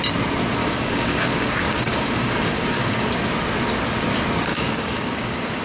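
Metal fork scraping and clicking against a plate while cutting through syrupy pancake, light scrapes with a few sharp clicks, the sharpest about four and a half seconds in.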